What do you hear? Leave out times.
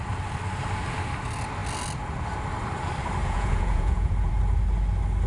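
Freight train passing.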